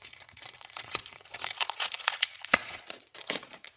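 Clear plastic packaging crinkling and crackling as a packet of paper die-cut embellishments is handled and opened, with one sharper crack about two-thirds of the way in.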